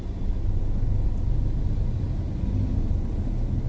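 Car engine and road noise while driving, a steady low rumble.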